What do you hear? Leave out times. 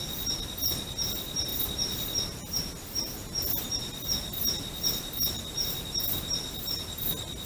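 Night insects calling.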